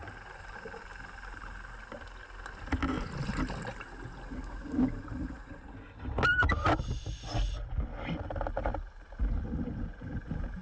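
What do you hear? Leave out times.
Scuba regulator breathing heard underwater: short hissing inhalations through the demand valve, three of them, alternating with longer low surges of exhaled bubbles.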